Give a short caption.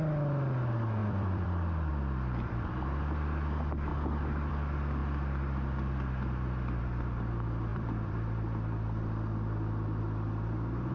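Lexus IS350's 3.5-litre V6 heard at the tailpipe through an HKS Hi Power cat-back exhaust and Invidia mid-pipe while driving. The revs rise and fall a few times.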